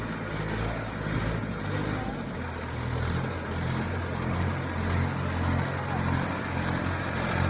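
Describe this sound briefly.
Diesel engine of a Massey Ferguson tractor running steadily as the tractor drives through deep floodwater.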